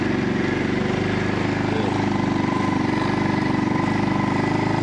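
Segway Snarler 570 ATV engine running at a steady, low pitch while riding along a dirt track.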